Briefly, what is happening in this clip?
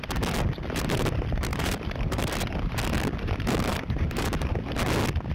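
Wind buffeting the microphone of a camera carried by a skater moving at speed on outdoor ice: a loud, continuous rumble.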